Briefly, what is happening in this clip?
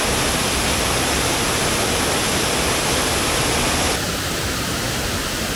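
Mountain stream rushing down a small waterfall over mossy boulders, a steady, even rush of water. The stream is running full after the rainy season.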